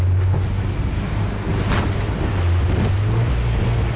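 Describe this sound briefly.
Jet boat's engine running under power through rapids, with rushing white water and wind buffeting the microphone.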